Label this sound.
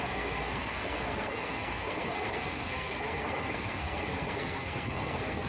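train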